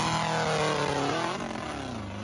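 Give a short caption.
Off-road hill-climb buggy's engine revving hard as it claws up a steep dirt hill, its pitch rising and falling several times as the throttle is worked.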